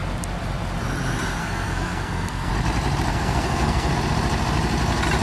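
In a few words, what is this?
forwarder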